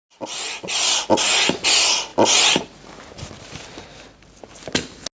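Air pump being worked to inflate an inflatable tent's air pole: four quick pump strokes, each a rush of air with a knock, then softer rustling and a single click.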